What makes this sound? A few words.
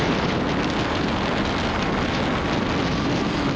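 motorcycle engine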